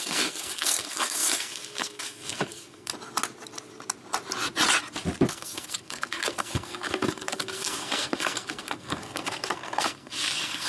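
Cardboard box and plastic packaging being handled and opened: crinkling and rustling, with scrapes and many small knocks throughout.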